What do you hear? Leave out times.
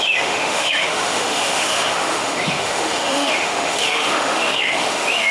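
Bees humming steadily as they work the blossoms of a flowering holly tree, with a bird chirping in short, repeated phrases over the drone.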